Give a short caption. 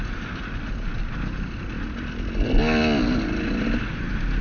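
A 2001 KTM 200 EXC's single-cylinder two-stroke engine revving up and down as the enduro bike is ridden along a rough trail, the pitch rising and falling with each burst of throttle. Occasional sharp knocks break through the engine sound.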